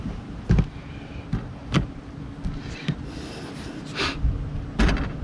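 Light knocks and clicks of a plastic rooftop TV antenna being handled and pressed down on an RV roof, about half a dozen, the loudest near the end, over a low steady hum.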